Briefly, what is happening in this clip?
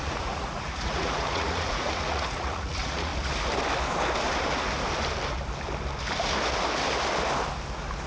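Small waves breaking gently and washing up a sandy beach.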